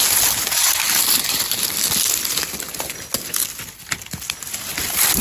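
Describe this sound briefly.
Dry leaf litter crackling and rustling under feet and hands in irregular bursts, as someone moves through it searching for mushrooms.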